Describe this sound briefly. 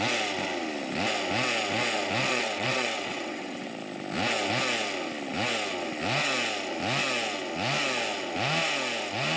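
Two-stroke chainsaw engine running with no cutting load, revved up and down again and again in short blips of the throttle, with only brief steady stretches between.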